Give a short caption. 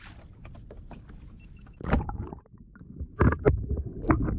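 Camera dipped into seawater.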